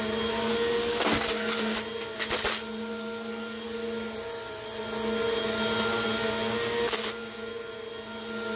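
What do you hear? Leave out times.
Bissell PowerForce Compact upright vacuum cleaner running on carpet: a steady motor hum that swells and dips as it is pushed back and forth, with scattered sharp crunches and clicks as small bits of debris are sucked up.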